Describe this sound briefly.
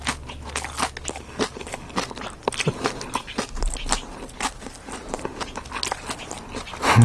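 Close-up chewing of a fried fish sandwich with a cornflake crust.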